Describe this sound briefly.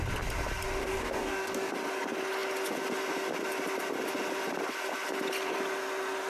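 Scattered light metallic clicks and taps of hand tools working the tie rod end nut and cotter pin on a car's rear suspension knuckle, over a steady hum.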